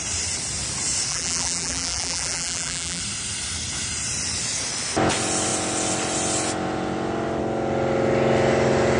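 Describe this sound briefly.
Air spray gun hissing steadily as it sprays paint onto a steel bicycle frame; the hiss breaks off and starts again abruptly a few times.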